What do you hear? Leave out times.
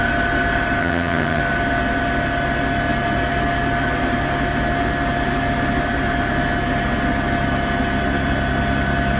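Steady helicopter noise: the turbine whine, a few held tones over a constant hiss, with the low, fast pulsing of the rotor underneath.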